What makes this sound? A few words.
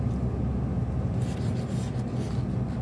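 machine hum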